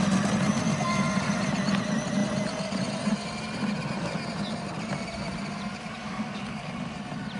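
Kids' electric ride-on toy motorcycle (BMW-styled) driving across asphalt: a steady motor hum with wheel noise, easing off slightly as it moves away.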